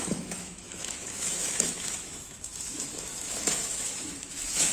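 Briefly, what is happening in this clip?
Plastic courier mailer and its crinkly plastic inner wrapping being pulled open and handled by hand. The sound is an irregular rustling and crinkling, with several sharp crackles.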